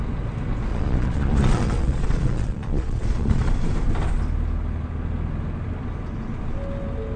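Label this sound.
bus engine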